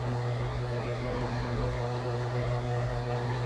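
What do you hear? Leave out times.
Diesel engine of a Kirovets K-744 tractor, just rebuilt after a major overhaul, running steadily with a constant deep hum, heard from inside the cab.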